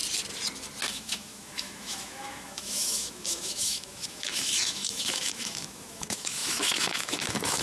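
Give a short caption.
Cardboard box and paper packaging being handled and opened.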